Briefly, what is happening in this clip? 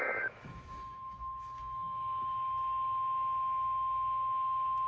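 NOAA weather radio alert coming through a Midland weather radio's speaker.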